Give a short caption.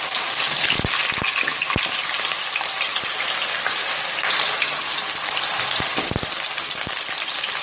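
Raw plantain slices deep-frying in hot oil: a steady sizzle with scattered sharp pops and crackles.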